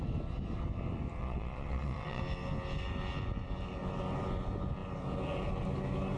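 Racing powerboat engines running at high revs across the water: a steady droning whine of several pitches at once.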